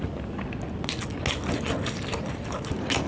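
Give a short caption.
Close-up eating sounds: a person chewing and biting into saucy fried Indo-Chinese food, with sharp, irregular wet clicks and crunches from the mouth.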